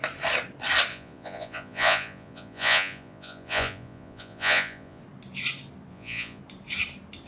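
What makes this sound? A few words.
metal file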